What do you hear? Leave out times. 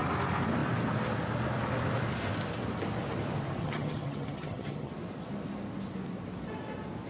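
Outdoor street background with a passing road vehicle.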